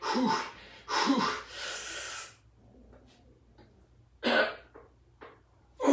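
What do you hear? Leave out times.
A man straining and breathing hard through incline barbell bench press reps.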